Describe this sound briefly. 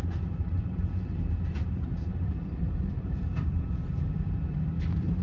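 Jet airliner cabin noise while taxiing: a steady low rumble with a faint engine whine above it, and a few light clicks or knocks scattered through.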